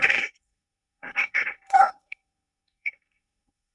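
Choppy, clipped fragments of a voice coming through a video call, a few short bursts with dead silence between them where the call's audio drops out, fading away by about two seconds in.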